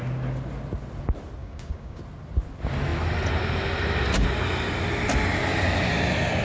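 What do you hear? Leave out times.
An old Paykan sedan's engine running at idle.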